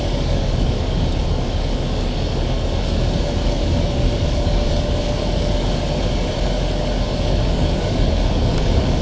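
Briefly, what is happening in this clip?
Vehicle rolling slowly along an asphalt strip.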